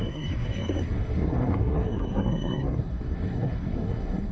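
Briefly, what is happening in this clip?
A Fluke 902 FC clamp meter's continuity beeper sounds as its leads touch a compressor terminal and ground. It gives a steady high beep that comes and goes in four stretches.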